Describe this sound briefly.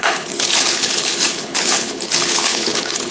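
Thin white packaging wrap crinkling as it is pulled off a phone charger and crumpled by hand.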